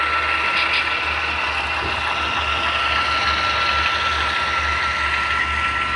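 Model train diesel locomotives rolling past close by on layout track: a steady mechanical whir with a low pulsing hum from their motors and gears, and wheels running over the rails, with a couple of light clicks about a second in.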